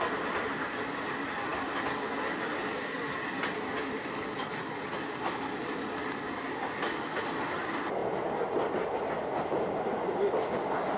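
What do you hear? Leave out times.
Old-type passenger coach running on jointed track: rumble of the running gear with the clickety-clack of wheels over the rail joints.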